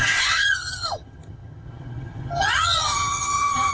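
A toddler squealing twice in high-pitched shrieks: a short one that rises and then drops away about a second in, and a longer, held one near the end. A steady low car-cabin hum runs underneath.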